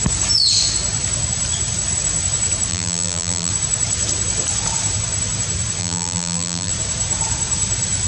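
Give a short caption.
Outdoor background with a steady high thin whine over a soft hiss.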